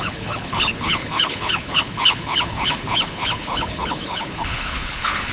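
Gulls calling: a rapid run of short repeated notes, about three a second, that cuts off sharply about four seconds in.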